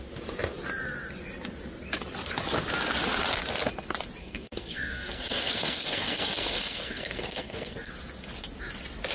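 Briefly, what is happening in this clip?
Rustling and crinkling of a mesh fruit-protection bag and the surrounding leaves as it is pulled over a jackfruit on the tree, in irregular bursts with small clicks.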